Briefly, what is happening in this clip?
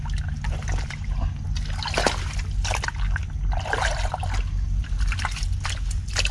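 Wet mud squelching and sloshing as a hand and a metal crab hook are worked down into a crab burrow in mangrove mud.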